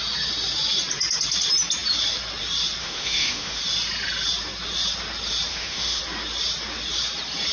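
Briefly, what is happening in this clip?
Amazon rainforest insects making a steady high-pitched drone.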